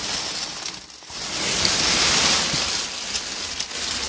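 Dry fallen leaves rustling and crunching as a person moves over the leaf-covered floor of a rock den, with a brief lull about a second in.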